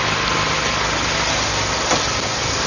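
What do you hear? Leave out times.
Steady background of distant vehicle engines running, with faint voices.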